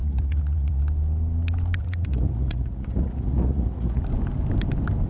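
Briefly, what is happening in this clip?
Chase vehicle driving.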